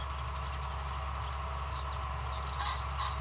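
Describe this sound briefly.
A tractor pulling a hay tedder, its engine a steady, far-off drone.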